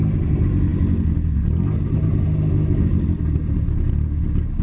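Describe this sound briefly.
Nissan 240SX (S13) engine running just after being started, heard from inside the cabin. Its speed wanders up and down, between roughly 1,200 and 2,000 rpm on the tachometer, instead of settling to a steady idle.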